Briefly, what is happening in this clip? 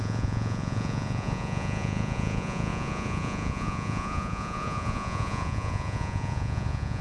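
Royal Enfield Super Meteor 650's 648cc parallel-twin engine running under way at low speed.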